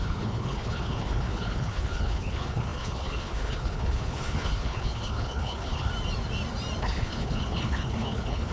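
Outdoor ambience: a steady low rumble, with faint high chirping calls scattered throughout.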